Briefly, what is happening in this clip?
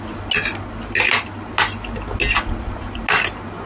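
Metal spoon and fork clinking and scraping against a plate as rice and greens are scooped up: sharp, irregular clicks, some in quick pairs, spread throughout.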